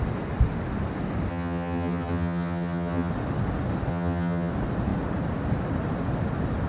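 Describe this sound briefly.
A mountain stream rushing over rocks: a steady, unbroken wash of water noise.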